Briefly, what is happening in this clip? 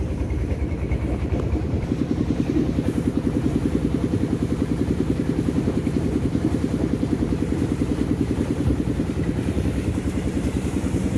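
Mini stone crusher plant running: a Dongfeng diesel engine chugging steadily with a rapid even beat, under the clatter of stone being crushed and carried through the screen and conveyor.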